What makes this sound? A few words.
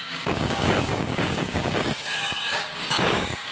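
angle grinder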